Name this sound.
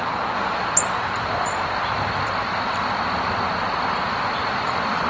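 ambience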